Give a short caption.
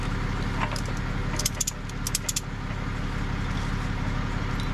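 A tow truck's engine idling steadily close by.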